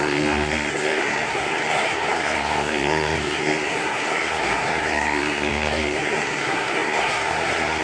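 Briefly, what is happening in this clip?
Motorcycle engine running hard as it circles the wall of a wall-of-death drum, its note wavering up and down continuously.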